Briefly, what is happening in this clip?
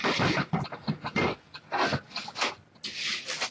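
A busy run of irregular scratching, rustling and knocking.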